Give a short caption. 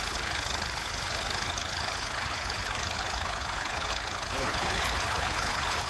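Engines of small vintage grey Ferguson tractors running steadily as they pull mounted ploughs through the stubble, the sound shifting a few times between clips.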